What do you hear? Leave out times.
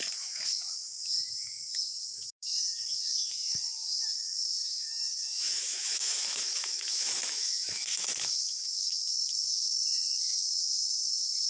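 A steady high-pitched insect chorus.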